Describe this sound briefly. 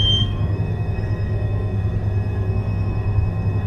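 Class 376 electric train standing at a platform, its equipment giving a steady low hum.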